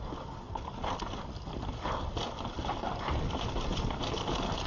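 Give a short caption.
Giant Reign X mountain bike ridden fast down a rocky trail: tyres crunching over dirt and stone with a constant clatter and knock of the bike's parts, under a heavy rumble of wind on the helmet camera's microphone.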